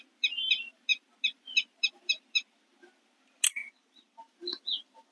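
A small bird chirping in quick, evenly spaced high notes, about five a second, which stop about two and a half seconds in. A single sharp click comes a little over a second later.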